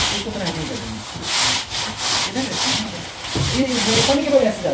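Wooden straightedge worked back and forth across semi-dry Biocem cement-sand screed, a gritty scraping in repeated strokes about once a second as the screed is levelled.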